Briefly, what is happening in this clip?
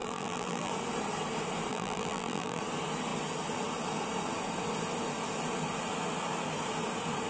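Handheld gas torch on a fuel canister, its flame hissing steadily as it heats a copper pipe joint to red heat for brazing.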